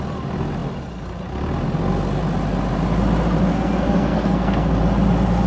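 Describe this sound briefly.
JCB 3DX backhoe loader's diesel engine working hard as the front loader pushes and lifts soil. The engine note drops back briefly several times and climbs again.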